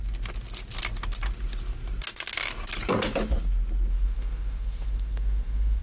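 Hard plastic toy parts clicking and clattering as a hand picks up and handles a B-Daman toy: a quick run of clicks, with a louder clatter about three seconds in, then only a low steady hum.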